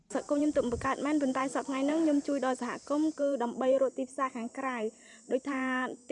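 A woman talking in a higher-pitched voice over a steady, high-pitched drone of insects. The voice and the drone begin together, suddenly, just after the start.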